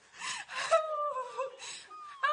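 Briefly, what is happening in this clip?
Corgi puppy howling: three long, high howls, each sliding down in pitch, with breathy noise between them.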